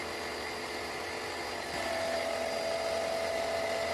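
APR AP73 electric pressure washer motor and pump running steadily, measured at about 88 dB from one metre. It grows slightly louder about halfway through, with a steady whine coming in.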